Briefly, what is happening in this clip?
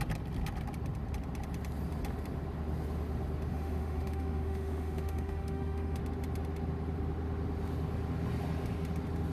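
Road and engine noise heard inside a moving car's cabin.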